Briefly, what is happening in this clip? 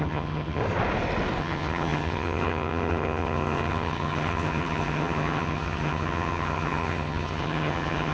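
Steady wind rush on the microphone over the rolling roar of a freebord's wheels on asphalt during a fast downhill run.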